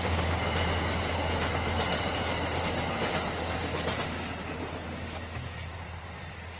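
Amtrak passenger train's stainless-steel cars rolling past on the rails, a steady rumble with faint clicks of the wheels over the track, fading away as the end of the train recedes.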